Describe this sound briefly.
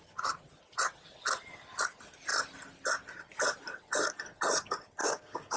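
Tailoring shears cutting through blouse fabric along a chalk line.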